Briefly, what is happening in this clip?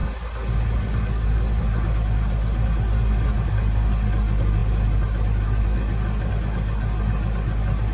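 1983 Evinrude 70 hp two-stroke outboard motor running steadily with the boat under way.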